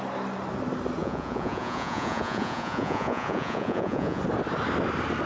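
Road traffic: a vehicle engine's steady hum for about the first second, then the steady rush of passing vehicles.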